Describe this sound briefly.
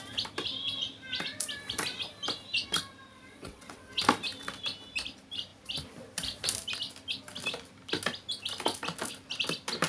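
Young chicks peeping, with many sharp clicks and taps as they peck at feed in a plastic bowl.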